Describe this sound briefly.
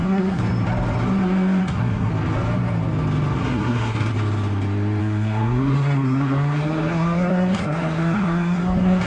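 Rally car engine heard from inside the cabin at full stage pace, its pitch stepping up and down again and again as the driver shifts gears.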